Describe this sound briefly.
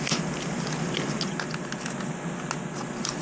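Light clicks and taps of small machine screws and washers being handled and fitted to a fish finder mount.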